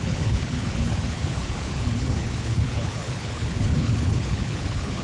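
Heavy rain pouring steadily onto the canal water, a dense even hiss with a low rumble underneath.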